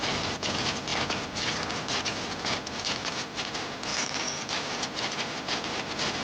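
Footsteps of a group walking on stone paving: many light, irregular steps and clicks overlapping, with no steady beat.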